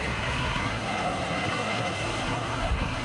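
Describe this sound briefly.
Claas Xerion 4000 tractor running steadily under load while pulling a Lemken Azurit precision planter, with a steady whine over the engine's rumble. The sound shifts abruptly a few times.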